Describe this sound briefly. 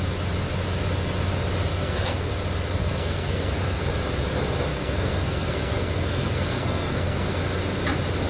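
Diesel locomotive idling with a steady low hum.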